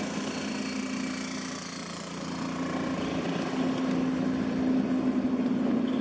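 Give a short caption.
Engine of a 1-inch scale Alco RS3 live diesel-electric locomotive running under way, a steady hum whose pitch wavers slightly up and down.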